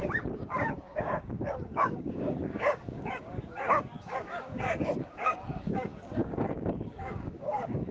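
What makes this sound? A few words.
dog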